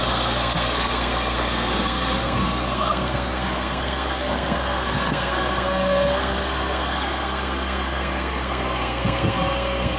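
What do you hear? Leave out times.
Kobelco SK200 hydraulic excavator's diesel engine running steadily as it works, digging and swinging.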